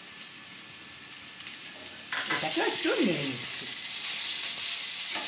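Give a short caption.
Sliced onions sizzling in hot ghee in a pan.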